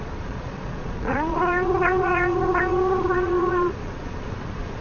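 Domestic cat giving two long, drawn-out yowls, each rising at the start and then held level. The first lasts about two and a half seconds; the second begins near the end.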